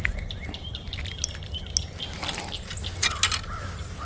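Small birds chirping over a steady low rumble, with a few short sharp clicks.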